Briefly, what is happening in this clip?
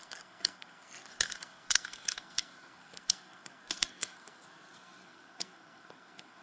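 Shrink-wrapped trading-card boxes being handled, their plastic wrap crinkling and clicking: a scatter of short, sharp crackles in small clusters.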